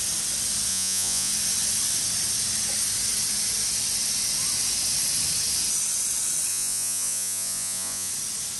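Steady hissing background noise with a low hum beneath it; the hum drops away about five and a half seconds in and the level eases slightly near the end.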